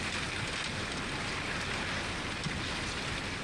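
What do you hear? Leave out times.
Broken shards of thin lake ice jostled by waves against a shore pile of ice: a steady dense clinking with a few louder sharp clicks scattered through.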